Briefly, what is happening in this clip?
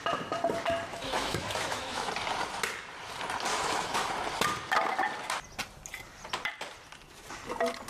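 A hatchet splitting firewood into kindling on a wooden chopping block: a string of sharp, irregular chops with wood cracking and splitting.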